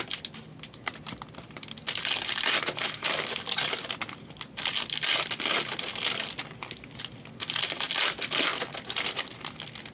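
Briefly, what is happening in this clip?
Plastic wrappers of 2023 Prizm football card packs tearing and crinkling in uneven bursts as packs are ripped open and the cards handled.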